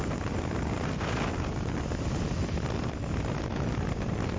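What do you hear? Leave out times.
Wind buffeting the microphone of a camera on a moving BMW F 850 GS motorcycle, with the bike's road and engine noise underneath: a loud, steady, low rumble.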